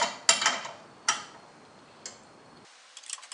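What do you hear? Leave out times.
Metal hand tools clinking and ticking against engine hardware as nuts and wires are undone.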